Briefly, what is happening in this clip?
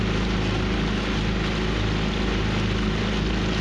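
Outboard motor of a coaching launch running steadily at low cruising speed, a constant engine drone.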